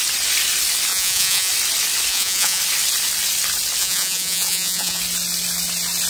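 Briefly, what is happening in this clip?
Breaded chicken pieces deep-frying in a skillet of hot olive oil: a steady sizzle with small scattered crackles.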